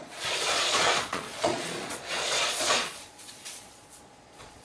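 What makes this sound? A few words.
hand plane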